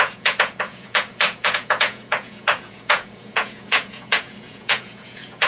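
Chalk writing on a chalkboard: an irregular run of sharp taps and clicks, several a second, as the chalk strikes the board with each stroke, with a brief lull about four and a half seconds in.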